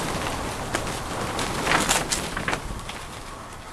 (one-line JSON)
{"title": "Srem, allotments nearby gravel pit, greenhouse", "date": "2009-12-25 19:58:00", "description": "plastic walls of a greenhouse fluttering in strong wind, recorded while standing inside", "latitude": "52.08", "longitude": "16.99", "altitude": "74", "timezone": "Europe/Warsaw"}